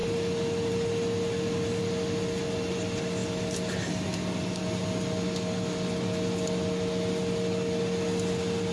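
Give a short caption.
Cabin noise inside an Embraer E-175 taxiing on the ground: the steady hum of its GE CF34 turbofan engines at idle, with cabin air conditioning, holding a low drone and a couple of steady tones.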